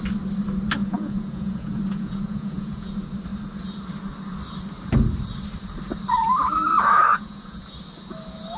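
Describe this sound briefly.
Backyard hens calling.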